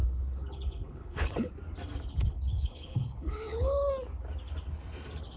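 Birds chirping at intervals, with one longer rising-and-falling call about three and a half seconds in, over a steady low rumble. A sharp tap sounds about two seconds in.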